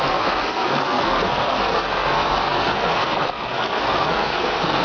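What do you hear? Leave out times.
River water rushing steadily: a constant, even hiss of flowing current.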